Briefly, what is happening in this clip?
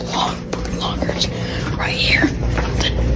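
People whispering on and off, over a steady low hum.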